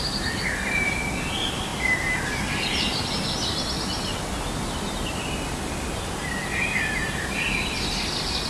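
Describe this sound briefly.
Songbirds singing at dawn.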